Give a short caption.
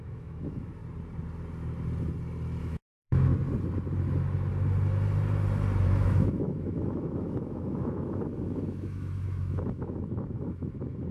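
Motorcycle engine running at low, steady revs during slow-speed turning practice, with wind buffeting the microphone.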